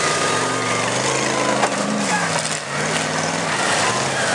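Demolition derby cars' engines revving up and down as they manoeuvre, with a crunch of a collision about two seconds in.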